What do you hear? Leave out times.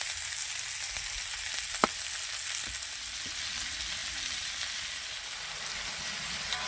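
Chopped peppers and onions sizzling on a round griddle pan over a portable butane gas stove, stirred with wooden spoons, with a few sharp knocks of spoon on pan.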